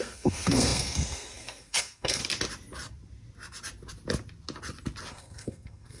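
A marker pen writing on plastic sheeting, making many short scratchy strokes, after a single loud thump a little under a second in.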